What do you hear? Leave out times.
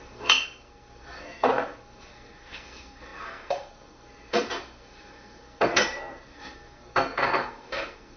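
Dishes and cutlery being handled at a kitchen counter.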